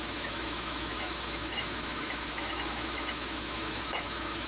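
Kitchen faucet running steadily, a thin stream of water splashing into the sink basin near the drain.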